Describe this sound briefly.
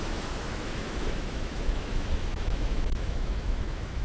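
Ocean surf breaking on a beach.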